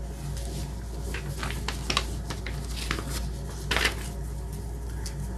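Paper instruction sheet being handled and folded: faint, scattered crinkles and rustles, with one louder rustle about three and a half seconds in.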